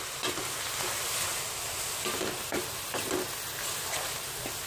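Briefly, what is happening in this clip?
Octopus pieces sizzling in a hot wok while a wooden spoon stirs them, scraping and knocking against the pan.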